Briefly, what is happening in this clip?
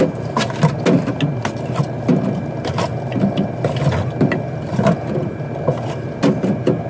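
Juice bottles and other groceries being set down and moved about on refrigerator shelves.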